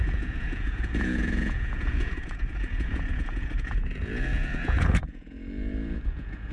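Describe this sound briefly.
Dirt bike engine running and revving up and down as it is ridden.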